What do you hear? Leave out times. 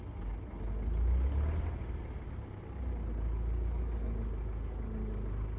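Engine of a flatbed truck loaded with bamboo poles, running as it pulls slowly away up the road.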